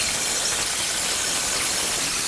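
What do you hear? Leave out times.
Angle grinder grinding a steel square-tube frame.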